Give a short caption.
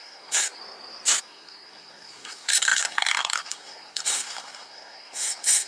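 Spray paint hissing from a nozzle in many short bursts onto scale-model car parts.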